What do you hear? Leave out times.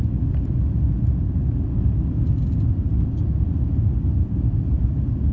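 Inside the cabin of an Airbus A350-1000 during takeoff and climb-out: its Rolls-Royce Trent XWB engines at takeoff thrust and the airframe make a steady, deep rumble.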